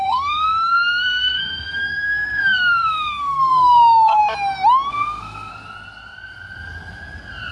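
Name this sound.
ambulance siren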